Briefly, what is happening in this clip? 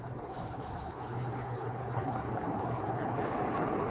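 Fishing reel's drag buzzing steadily as a hooked tarpon strips line off it, gradually getting louder.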